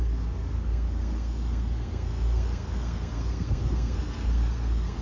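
Low, steady rumble of a passenger boat under way, with wind buffeting the microphone.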